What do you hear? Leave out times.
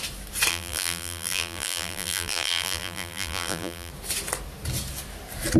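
An oracle card deck being shuffled by hand for a card draw.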